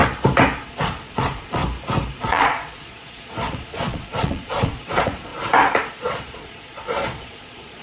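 Chef's knife chopping carrots on a cutting board: quick knocks of the blade on the board, about three a second at first, then slower and scattered. The loudest strike comes a little over two seconds in, with another strong one about five and a half seconds in.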